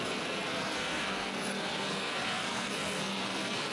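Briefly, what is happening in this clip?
Jet airliner engines running, a steady rushing noise with a low hum beneath it.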